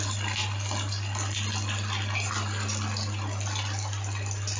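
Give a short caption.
Potato rawa cutlets deep-frying in hot oil.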